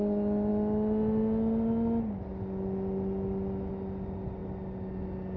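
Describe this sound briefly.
Exhaust note of a Kawasaki Versys 1000's 1043 cc inline-four through an Akrapovic carbon exhaust with the dB killer removed and the catalytic converter deleted, under way at a steady cruise.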